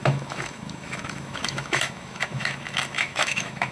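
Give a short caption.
Cat crunching tablets taken from a plastic pill organizer.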